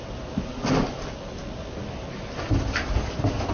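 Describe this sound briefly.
Items being handled and shifted about inside a cardboard shipping box: a few short knocks and scuffs.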